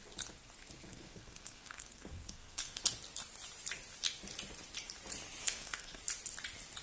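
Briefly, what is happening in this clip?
Young puppy eating soft wet food from a bowl: faint, irregular smacking and chewing clicks, with a few sharper clicks among them.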